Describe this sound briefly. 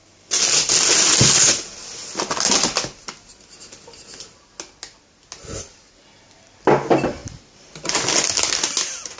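Plastic and foil packaging crinkling and rustling in irregular bursts as it is handled, with short quiet gaps between.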